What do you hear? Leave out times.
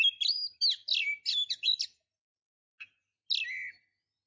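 Female Oriental magpie-robin (kacer) in breeding condition calling: a series of short bursts of rapid chirps, whistled notes and trills, about eight phrases with brief pauses between them.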